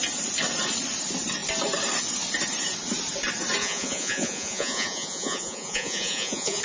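Long-handled metal ladle stirring chicken curry in a large metal cooking pot: irregular clanks and scrapes against the pot's rim and sides, some ringing briefly, over a steady hiss.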